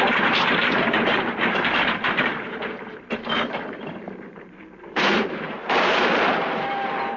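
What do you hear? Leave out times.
A car with a nearly dead battery failing to start: irregular clicking and crackling from the starter.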